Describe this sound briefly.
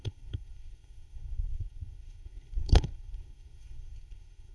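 Scattered light clicks and knocks from painting tools being handled and set down.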